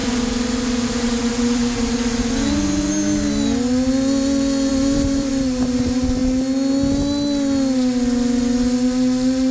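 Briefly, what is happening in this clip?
Multirotor drone's electric motors and propellers humming loudly and steadily as heard from its onboard camera.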